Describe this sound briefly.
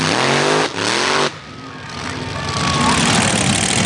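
Off-road race truck engine revving hard, its pitch climbing and falling over and over.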